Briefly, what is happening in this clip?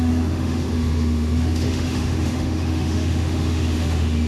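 Doosan excavator's diesel engine running steadily under working load, heard from inside the cab, as the arm and bucket dig into rocky soil. The engine note dips briefly a few times, and a few faint knocks come from stones in the bucket.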